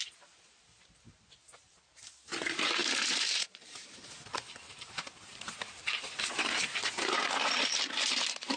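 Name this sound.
river water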